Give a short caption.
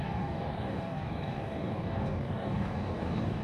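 Cabin noise inside an E5 series Shinkansen running through a tunnel.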